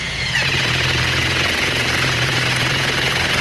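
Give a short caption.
DeWalt DCF870 hydraulic impact driver on speed 1 driving a long screw into a log.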